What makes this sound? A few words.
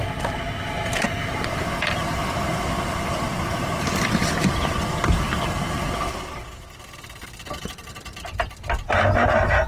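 gas stove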